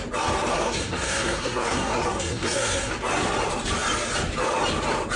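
A woman breathing hard and rhythmically from exertion, each breath a soft rush about once a second.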